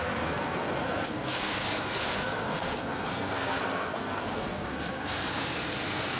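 Crinkling and rustling of metallic foil balloons being handled, over a steady hiss that grows brighter and steadier about four and a half seconds in.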